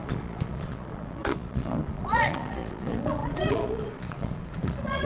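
Young players and coaches shouting and calling out across a football pitch, with voices growing louder and busier near the end. A single sharp thump comes about a second in.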